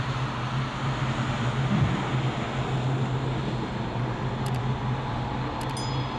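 Single SNECMA M53 turbofan of a Dassault Mirage 2000 running at taxi power as the jet rolls along the runway: a steady, loud rushing hum over a constant low drone.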